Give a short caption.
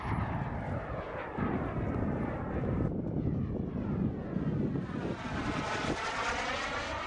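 Radio-controlled model airplane's engine running at speed through three fly-bys, the sound swelling and sweeping in pitch as it passes and fading between passes.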